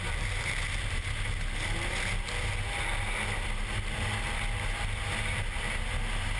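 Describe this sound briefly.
Turbocharged Toyota 3S-GTE inline-four in a Rav4 under hard acceleration, its pitch climbing several times as it pulls through the revs. Heavy wind buffeting on an outside-mounted microphone and the hiss of tyres throwing water and slush run under it.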